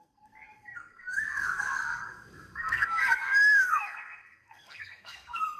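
Black-naped oriole (kepodang) calling: three whistled phrases with sliding pitch. The loudest phrase comes about three seconds in, and shorter notes follow near the end.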